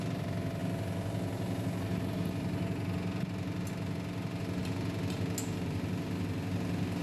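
Steady motor hum made of several even, unchanging tones. A few light metal clicks about three and a half to five and a half seconds in, from a spoon stirring noodles in a steel pan.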